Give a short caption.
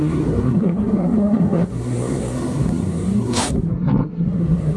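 Motorcycle engine running at road speed, its pitch holding steady for long stretches and rising and falling as the throttle is worked.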